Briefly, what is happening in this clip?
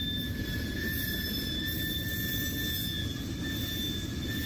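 Railroad tank cars rolling past, their steel wheels rumbling on the rails. A steady high-pitched wheel squeal holds one pitch throughout.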